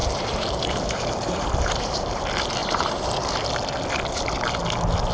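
Water pouring steadily from a plastic watering can onto loose, freshly dug soil, trickling and splashing as it pools around the base of a newly planted sapling.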